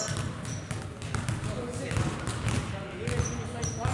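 Basketballs being dribbled on a hardwood gym floor, many bounces at irregular spacing, with brief high sneaker squeaks and voices in the hall.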